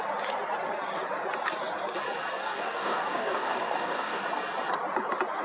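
Nikon Coolpix P1000's lens zoom motor running with a steady high-pitched whine for about three seconds, starting about one and a half seconds in and stopping sharply, with a few faint clicks near the end, over a low background hiss.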